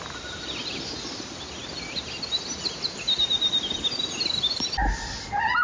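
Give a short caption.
Wild birds chirping and singing across a calm lake, many short high calls over a faint hiss.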